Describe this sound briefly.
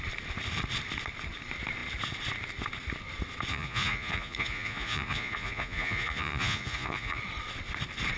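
Giant Trance full-suspension mountain bike rolling fast down a dirt forest trail: a steady rush of tyre and air noise, broken by frequent small rattles and knocks as the bike goes over bumps, roots and stones.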